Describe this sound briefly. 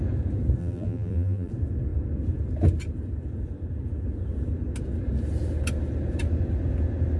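A car's engine and road noise heard from inside the cabin while driving slowly, a steady low rumble.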